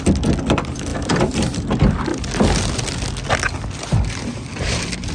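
Plastic shopping bag of groceries rustling and crinkling as it is carried, with irregular knocks and clicks, the sharpest about one and a half seconds in.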